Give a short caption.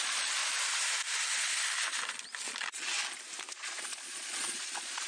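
Granulated sugar pouring in a steady hissing stream from a plastic packet into a steel kadhai of water.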